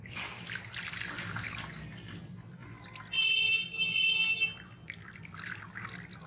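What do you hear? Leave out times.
Wet sand-cement lumps being crumbled by hand into a tub of water.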